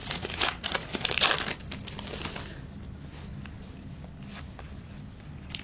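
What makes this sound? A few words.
foil wrapper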